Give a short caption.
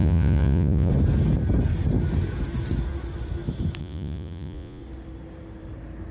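Manchester Metrolink M5000 tram pulling into the platform and braking to a stop.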